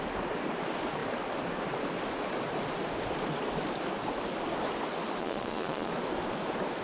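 Water of a small, shallow mountain creek running over rocks close by, a steady rush.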